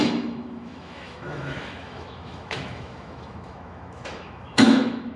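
Heavy metal clangs from the steel tilt dolly frame under the truck body as it is worked on: two loud clangs about five seconds apart, each with a short low ring, and lighter knocks between them.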